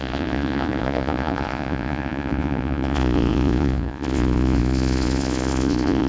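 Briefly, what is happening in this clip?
Harbor Freight Predator 212cc single-cylinder engine on a motorcycle frame, revving up under full throttle and running hard as the bike rides off.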